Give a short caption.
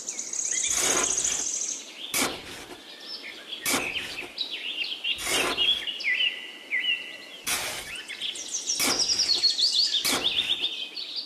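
Birds chirping and tweeting steadily.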